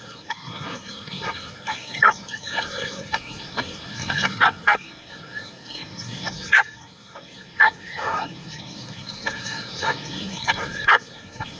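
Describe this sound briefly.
Grey francolin calling, given as a female's call.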